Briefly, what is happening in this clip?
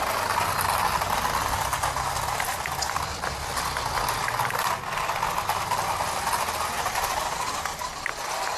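Remote-control toy cars running: a steady whirring rattle from their small electric motors, gears and plastic wheels, with a few sharp clicks.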